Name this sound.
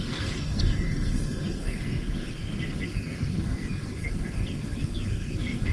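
outboard motor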